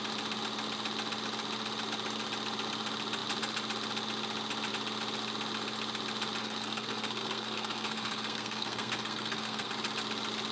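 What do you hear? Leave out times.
Film projector running: a steady mechanical whirr with a fast, even clatter as the film advances, over a constant hum.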